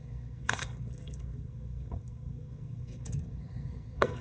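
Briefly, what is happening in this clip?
Tongs clicking and tapping as pieces of cooked chicken are picked from a plastic tray and dropped into an oiled stainless steel skillet: a string of short, sharp taps at irregular intervals over a low steady hum.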